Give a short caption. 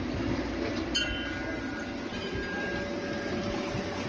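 Small garden water feature running: water trickling and splashing steadily from pot to pot down a water butt into a bucket, with a steady hum underneath.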